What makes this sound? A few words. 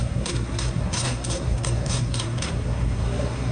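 knife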